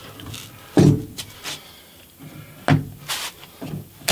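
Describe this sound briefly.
Steel base of a Harbor Freight drywall lift being shifted about on a floor.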